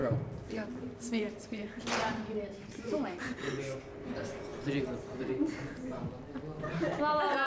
Av. Salgueiro Maia, Melgaço, Portugal - ATLAS I Melgaço
CASA DA CULTURA - ATLAS I Melgaço
som 1
Comédias do Minho - organização